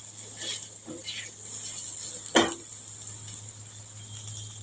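Silicone spatula stirring vegetables in a nonstick pan: a few soft scrapes, then one sharp knock about two and a half seconds in.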